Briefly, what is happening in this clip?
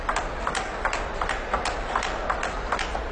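Table tennis warm-up rally.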